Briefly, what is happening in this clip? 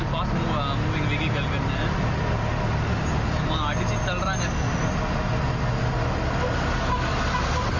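Tuk-tuk's small engine running steadily, with tyre and traffic noise, heard from inside its open-sided cabin while it drives.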